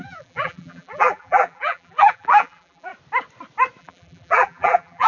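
Dog barking excitedly: a quick, irregular run of about a dozen short, high yaps with brief pauses between them.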